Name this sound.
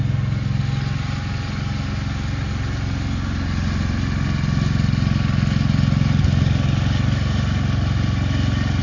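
garden tractor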